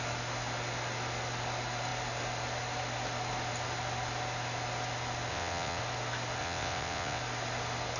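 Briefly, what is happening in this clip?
Steady low hum of a handheld laser cleaning machine.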